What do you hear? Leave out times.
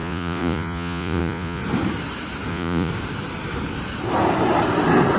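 Pressure-washer jet hissing steadily as it blasts dirt off a bare pickup-truck frame and wheel.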